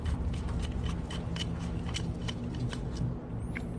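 Light, irregular clicks of a screwdriver turning a carburetor's main jet as it is threaded back in and snugged down, about two or three ticks a second, over a steady low hum.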